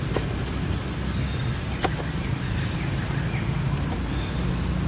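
Outdoor ambience: a steady low hum under a steady high hiss, with three short sharp clicks spread through it.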